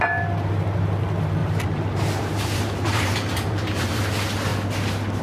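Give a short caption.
A pan of chickpea curry simmering, bubbling and hissing softly over a steady low hum.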